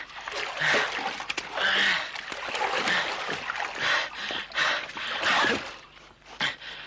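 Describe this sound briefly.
A person gasping for breath.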